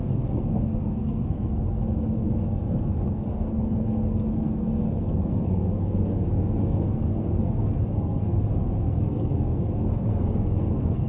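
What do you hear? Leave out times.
Alfa Romeo 159 2.4 JTDm's five-cylinder diesel engine pulling on the road, together with steady tyre and road rumble. The engine note shifts several times as the car accelerates and changes gear.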